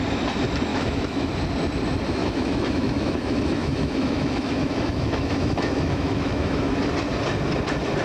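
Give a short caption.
Diesel-hauled passenger train heard from an open carriage window, the locomotive working hard as the train pulls away, with wheels clicking over rail joints.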